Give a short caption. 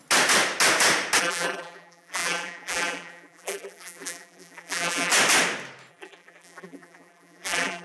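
Pistol fired in strings of several rapid shots.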